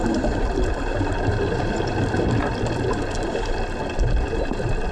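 Muffled underwater noise picked up by a camera beneath the surface: a steady low rumble and hiss with scattered faint clicks, the rumble getting louder about four seconds in.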